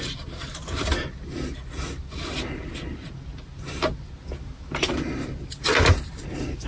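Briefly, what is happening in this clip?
Small wooden parts being handled and pushed into a laser-cut plywood model-ship frame: light clicks, taps and rubbing of wood on wood.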